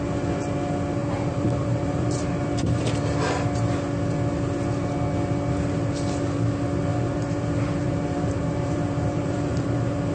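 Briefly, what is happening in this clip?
A steady electrical or mechanical hum carrying a few steady tones, with a scatter of brief taps and rustles from paper being handled and cut-out pieces being laid down.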